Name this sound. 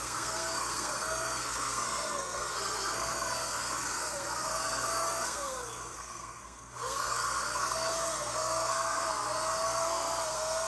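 paint sprayer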